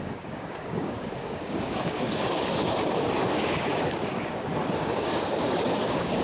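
Ocean surf breaking and rushing in strong wind, with gusts buffeting the microphone. The rush swells to its loudest about two and a half seconds in, then eases off.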